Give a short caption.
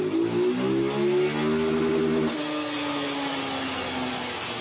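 Honda CG 160 motorcycle's single-cylinder four-stroke engine, bored out with a 190 cc kit and running its stock exhaust, on a chassis dynamometer. It turns over at low revs in gear.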